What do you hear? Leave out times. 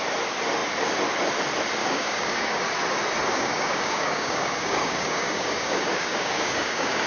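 Car-wash pressure-washer lance spraying a jet of water onto a motorcycle: a steady, even hiss that starts suddenly as the trigger is pulled and does not vary. The owner calls the pressure weak.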